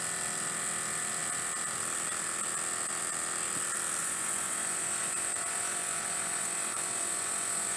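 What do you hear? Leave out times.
Small model horizontal mill steam engine running steadily at speed: a fast, even whir of its flywheel and crank over a constant high steam hiss.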